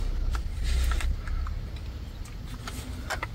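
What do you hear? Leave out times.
Screwdriver clicking and scraping against a small plastic electrical box as it is wired: scattered light clicks.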